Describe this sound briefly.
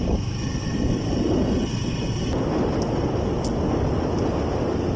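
Motorcycle engine running as the bike rides down a rough concrete hill road, recorded from on the bike.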